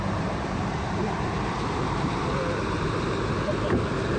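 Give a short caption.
Passenger hovercraft's engines and ducted air propellers running with a loud, steady drone and a low hum.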